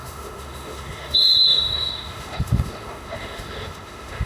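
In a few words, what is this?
referee whistle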